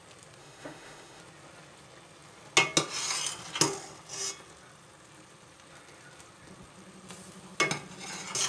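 Metal mesh strainer and steel pot knocking together in sharp clanks, a few about two and a half to three and a half seconds in and another about seven and a half seconds in, with short hissing bursts of draining water. The strainer holds freshly boiled tapioca pearls.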